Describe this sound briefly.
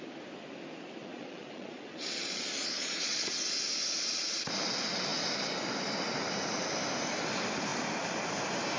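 Canister backpacking stove.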